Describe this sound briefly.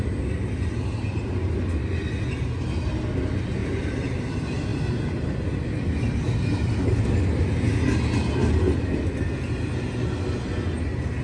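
Double-stack intermodal container well cars of a freight train rolling past close by, giving a steady heavy rumble of wheels on rail.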